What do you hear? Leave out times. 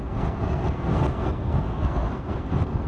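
A car driving, with a steady low rumble of road and engine noise that holds even throughout.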